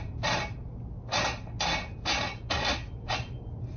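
A wing nut is spun by hand down the threaded center post of a bead-breaker tire changer, clamping a motorcycle wheel in place. It makes about six short metallic clicks and scrapes, spaced unevenly, with a steady low hum underneath.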